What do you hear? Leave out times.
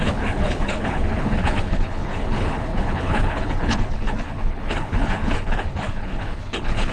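Hino RK8 260 bus running on the road, heard from inside the cab. The diesel engine and tyre noise make a steady low rumble, with frequent clicks and rattles from the body and dashboard.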